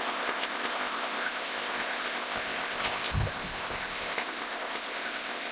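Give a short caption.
Heavy rain falling, a loud steady hiss.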